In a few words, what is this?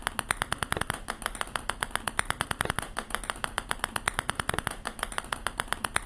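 balls dropping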